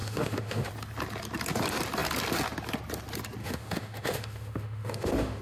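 Plastic parts bags crinkling and rustling, with small clicks and taps as parts and small boxes are handled in a cardboard box. A louder knock comes about five seconds in.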